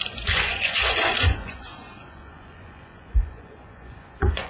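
Trading cards handled by hand: a quick burst of rustling and card-against-card clicks about half a second in, then a soft thump and a sharper tap against the desk near the end.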